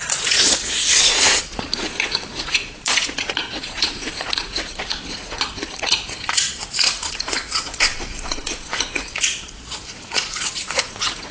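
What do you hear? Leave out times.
Close-miked biting and chewing of KFC Hot & Crispy fried chicken: the crisp coating crunches in many sharp crackles, with a few longer crunchy bites, between quieter chewing.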